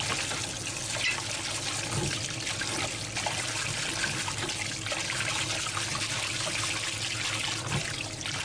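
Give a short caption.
Tap water running and splashing into a plastic colander in a steel sink while hands rinse and squeeze seaweed, with a few short knocks and clatters.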